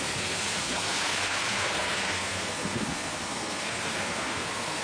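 Water jets from Angus Fire OM80 oscillating fire monitors spraying and falling as a steady, loud rushing hiss.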